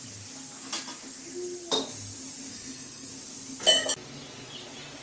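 Stainless steel kitchenware clinking: three short metallic clinks about a second apart, the last one the loudest and ringing briefly, as steel cups, bowls and a pot are handled.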